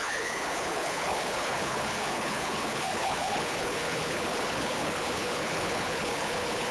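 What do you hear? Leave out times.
Onboard-camera audio from an RC model aeroplane in flight: loud rushing wind and propeller noise over the motor's steady hum.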